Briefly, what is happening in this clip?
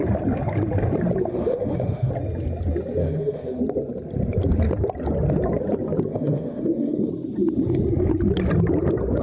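Scuba divers' exhaled bubbles rushing and gurgling around a GoPro's waterproof housing underwater, in long surges with brief lulls between them.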